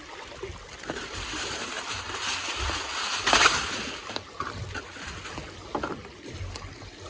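Heavy-duty aluminum foil crinkling as sheets are pulled off the roll and torn off on the box, with a loud rip about three and a half seconds in, followed by lighter crackles as the sheets are handled and laid flat.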